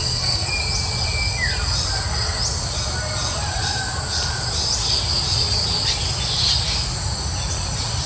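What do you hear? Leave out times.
Steady outdoor chorus of crickets and other insects, a continuous shrill high buzz, over a low rumble. A few short high chirps come and go.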